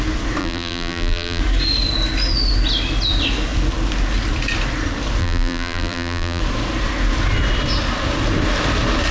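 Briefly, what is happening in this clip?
Street traffic and road noise heard from a moving bicycle.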